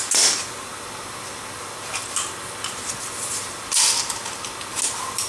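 Small handling clicks and taps: two sharp clicks right at the start, then scattered light ticks and a short rattling cluster as a waterproof match container is opened and stormproof matches are taken out.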